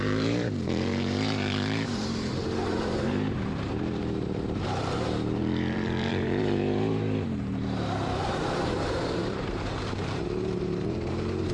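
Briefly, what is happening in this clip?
A Sur Ron electric dirt bike and a 100 HP Power Wheels 4x4 being driven hard on a dirt track: motors revving up and down, their pitch rising and falling over and over as they accelerate and brake through corners.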